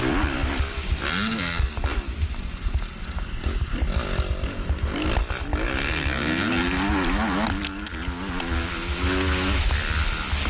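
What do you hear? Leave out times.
Motocross bike engine revving up hard and dropping back again and again as the rider accelerates out of turns and shifts through the gears, with heavy wind buffeting on the helmet-mounted microphone.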